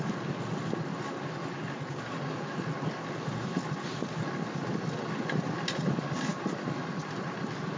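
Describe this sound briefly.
Wind rushing over the microphone while riding a fixed-gear bicycle.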